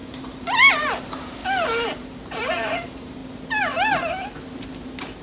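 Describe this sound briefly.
Newborn Maltese puppy crying: about nine short, high cries, each rising and falling in pitch, over a faint steady hum.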